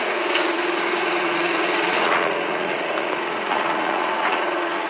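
A steady mechanical whir with a low humming tone and a faint rapid rattle, with a few small clicks over it; it cuts off suddenly at the end.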